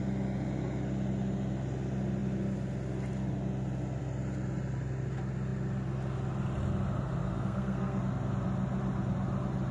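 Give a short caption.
Sumitomo hydraulic excavator's diesel engine running steadily.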